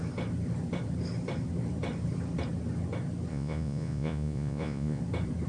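Steady, evenly spaced ticking, a little under two ticks a second, over a low steady hum.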